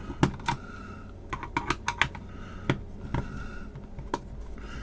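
Irregular light clicks and rattles of hard plastic being handled: the casing of a Hakko FR-300 desoldering gun worked by hand and turned over on the bench, in about a dozen uneven clicks.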